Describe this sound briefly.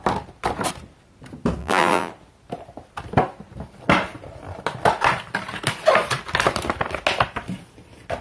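Cardboard box and plastic packaging of a Funko Pop vinyl figure rustling and crinkling as the figure is taken out.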